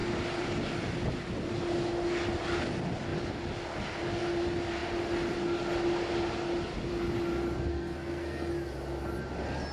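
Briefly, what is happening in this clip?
Jet engines of a KLM McDonnell Douglas MD-11 on its landing rollout down the runway.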